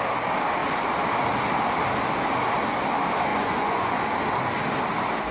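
Steady rushing noise of a train running, starting abruptly and cutting off suddenly near the end.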